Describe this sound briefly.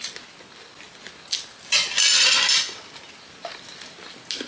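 Eating sounds from two people eating chicken feet and fries: chewing and mouth smacks mixed with forks clicking on plates, a run of short, irregular clicks.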